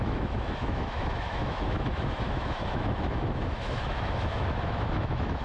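Express train running through a station at speed, heard from the side of the coach: a steady rush of wind on the microphone over the train's low running rumble.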